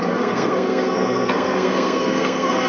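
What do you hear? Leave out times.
Diesel engine of a JCB backhoe loader running steadily as it digs soil and loads it into a tractor trolley, with a few sharp knocks along the way.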